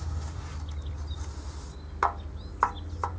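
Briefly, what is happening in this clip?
Sand scraping and shifting as a metal straightedge is drawn across a sand bed to screed it level.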